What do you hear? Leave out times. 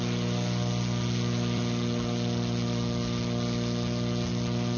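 Cessna 206's Continental IO-550 six-cylinder engine, cowling off and propeller turning, running steadily on a ground engine test.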